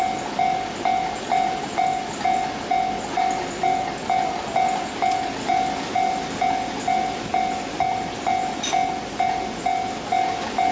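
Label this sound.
level crossing bell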